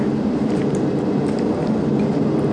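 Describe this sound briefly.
A steady hum with a few light clicks and knocks.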